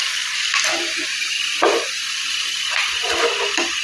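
Hot oil sizzling steadily in a frying pan around frying milk bread dough sticks, with four short sharp clicks spread through.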